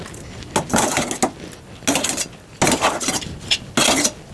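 Wire-mesh spider strainer scraping and clinking against a steel pot while soaked soya chunks are scooped out of water, in short irregular knocks.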